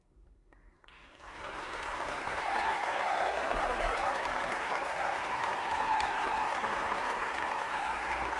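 Concert-hall audience applause. It starts from near silence with a few scattered claps, swells within a couple of seconds into full, steady applause, and carries some sustained cheers over it.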